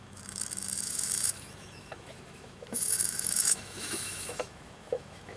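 Evinrude 30 two-stroke outboard turned over by hand, its piston sliding past the open exhaust port: three scraping, hissing bursts about a second long each, with light ticks between.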